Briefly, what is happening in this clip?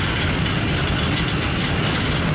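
Double-stack intermodal freight cars rolling past close by, a loud steady rumble and rattle of wheels on rail.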